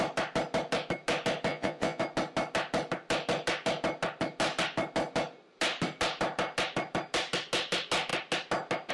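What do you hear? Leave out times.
Chinese cleaver chopping sliced pork on a plastic cutting board, mincing it by hand.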